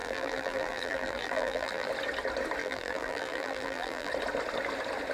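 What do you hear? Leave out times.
Water running steadily in an aquaponics fish tank: the system's circulating water flowing into the tank as an even, unbroken rush.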